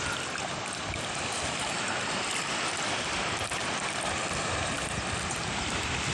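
Water sloshing and lapping against a small outrigger canoe as it is paddled, with the wooden paddle stroking through the water.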